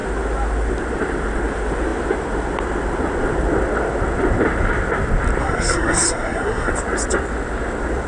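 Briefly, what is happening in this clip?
Electric trains approaching a station at a distance: a steady low rumble of wheels on rails.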